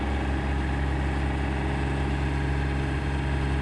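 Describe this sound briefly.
Kubota BX2200 compact tractor's three-cylinder diesel engine idling steadily.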